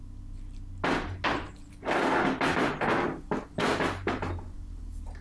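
Irregular knocks and short scrapes of metal being handled on a steel workbench as a hydraulic ram is wedged in place. They come in a cluster from about half a second in until past the middle, over a faint steady hum.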